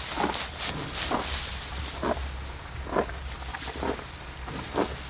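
White rhinoceros grazing: short tearing and chewing strokes about once a second as it crops grass and hay, with the dry hay rustling between them.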